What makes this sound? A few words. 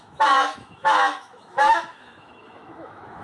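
toy horn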